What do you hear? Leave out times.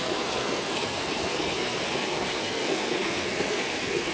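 Small waterfall spilling in thin streams down mossy rock into a stream below, a steady rush of running water.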